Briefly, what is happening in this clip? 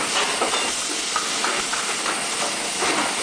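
Automatic brick-bag vacuum packing machine running.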